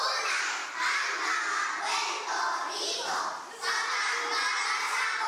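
A group of young children chanting loudly in unison in choral recitation, in phrases with short breaks about half a second in and around three and a half seconds in.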